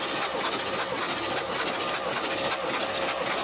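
Starter cranking the 396 big-block V8 of a 1969 Chevrolet Camaro for a wet compression test, the engine turning over without firing. There is a regular pulse about twice a second.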